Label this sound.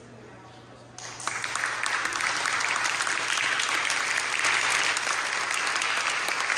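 applause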